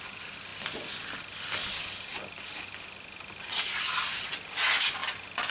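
Pages of a photobook being turned by hand: paper rustling and sliding in a few short bursts, with a couple of sharper flicks of paper about five seconds in.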